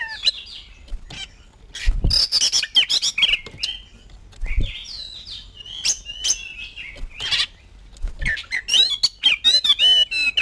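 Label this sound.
magpie-robin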